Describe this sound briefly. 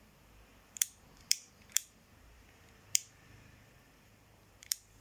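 Small metal clicks from an all-metal Cohiba torch lighter being handled and turned over in the hand.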